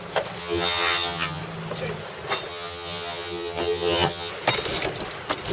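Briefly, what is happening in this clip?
Sailboat deck gear clicking and rattling: irregular sharp clicks typical of a winch ratchet being worked.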